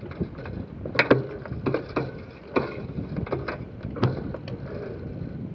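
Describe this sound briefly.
Wind rushing over a microphone at the masthead of a Sonar keelboat under sail, with a string of sharp knocks and rattles from the mast and rigging.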